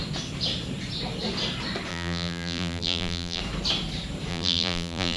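Newborn piglets squealing in short, high-pitched cries that repeat several times a second and grow louder near the end.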